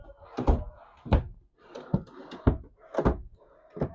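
Kitchen cabinet drawers being pulled open and pushed shut, giving a series of about six sharp knocks spaced under a second apart.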